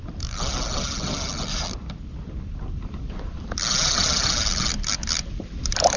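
Spinning reel being cranked in two spells, its gears whirring, as a hooked fish is wound in.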